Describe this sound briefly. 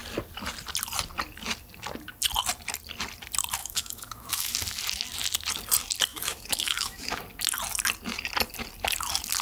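Close-up crunching and chewing of crispy BHC Bburinkle fried chicken, bite after bite, a dense run of crisp crackles from the seasoned coating breaking in the mouth.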